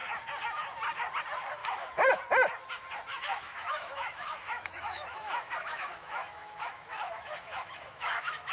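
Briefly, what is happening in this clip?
A pack of boar-hunting dogs yelping and barking over one another.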